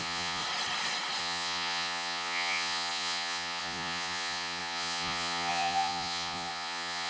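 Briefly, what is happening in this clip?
A steam locomotive hisses steadily at the platform.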